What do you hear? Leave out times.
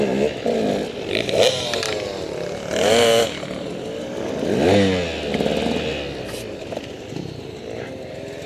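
Off-road motorcycle engine revving up and down over and over as it is ridden on the course.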